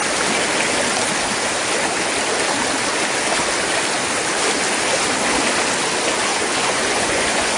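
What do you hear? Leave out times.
Mountain stream running over bare rock slabs and spilling into a pool in small cascades: a steady, even rush of flowing water.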